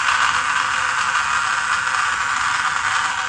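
Small 3.5 RPM DC gear motor driving a model conveyor belt, running with a steady hum.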